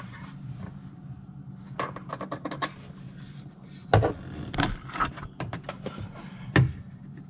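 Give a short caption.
Scattered clicks, taps and light scrapes of plastic and metal parts being handled as a UTV rear-view mirror is threaded onto its mount, over a steady low hum.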